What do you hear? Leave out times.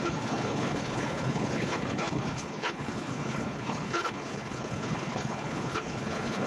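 Intercity bus running at highway speed, heard from inside: a steady mix of engine and road noise.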